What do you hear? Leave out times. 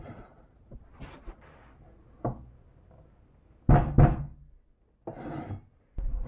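Plywood pieces being shifted and set against each other on a plywood sled base.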